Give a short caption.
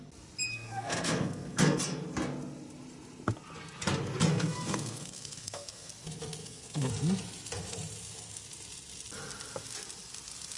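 Meat on skewers sizzling on a metal tray in a hot oven box, a steady hissing sizzle.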